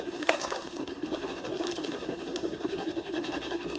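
Dry, freshly decarboxylated cannabis sliding and shaking out of the Ardent Flex's metal canister into a plastic tub: a steady rustle with many small, light ticks.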